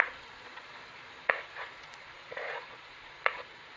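Chopped roasted peppers slid off a wooden board into a pan of onions frying in oil: the board knocks sharply against the pan four times over a steady sizzle, with a brief louder burst of sizzling about halfway through.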